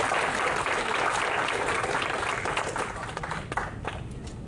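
Audience applauding, a dense patter of many hands clapping that dies away about three and a half seconds in, with a couple of last separate claps.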